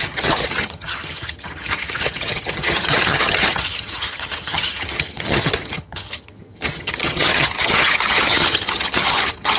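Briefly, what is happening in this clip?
Small plastic zip bags of diamond painting drills crinkling and rustling as they are handled and packed one after another into a larger clear plastic bag.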